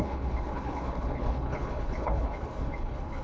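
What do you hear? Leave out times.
Car cabin.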